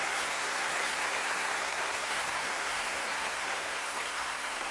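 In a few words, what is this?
applause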